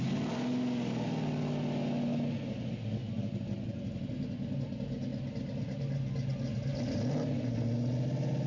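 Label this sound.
car engine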